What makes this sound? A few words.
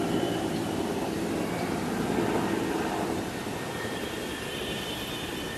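aircraft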